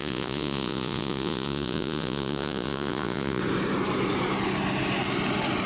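Fire engine's diesel running steadily at pumping speed, a constant low hum over a dense rushing noise.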